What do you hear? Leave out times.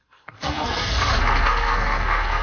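Humvee V8 diesel engine cold-starting with all its glow plugs working.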